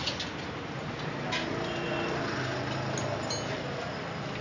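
Steady background street noise with a few light metallic clinks of small metal parts handled in a metal bowl of oily liquid, and a faint low hum in the second half.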